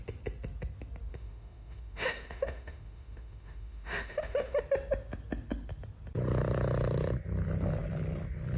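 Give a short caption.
Domestic cats vocalizing.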